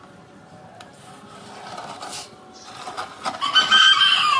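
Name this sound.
rooster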